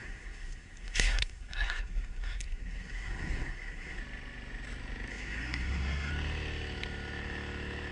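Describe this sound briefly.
Yamaha Grizzly ATV on snow tracks, its single-cylinder four-stroke engine under throttle.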